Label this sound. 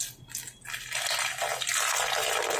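water pouring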